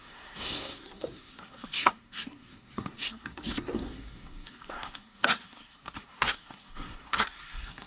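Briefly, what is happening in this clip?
Thin wooden rolling pins knocking and clicking against low wooden boards as dough is rolled out very thin, in irregular sharp taps.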